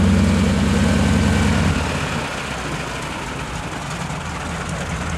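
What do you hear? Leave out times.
Single radial piston engine of a North American SNJ-4 trainer, a nine-cylinder Pratt & Whitney R-1340 Wasp, running as the aircraft taxis.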